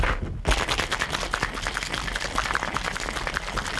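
Ice rattling rapidly inside a two-piece metal cocktail shaker being shaken hard to chill the drink. The rattle starts just under a second in.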